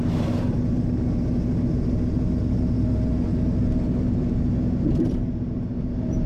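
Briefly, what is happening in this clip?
A car driving at a steady speed.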